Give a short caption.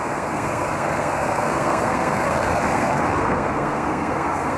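Street traffic noise of cars driving past on a city street.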